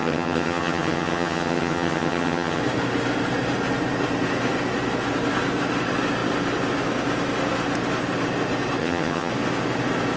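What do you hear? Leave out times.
Steady hum of running machinery: a low drone made of several steady tones with an even rush of air noise over it, unchanging throughout.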